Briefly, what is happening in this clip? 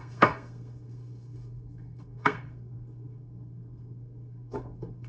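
A kitchen knife cutting through pineapple and knocking on a wooden cutting board: about six sharp, irregularly spaced knocks.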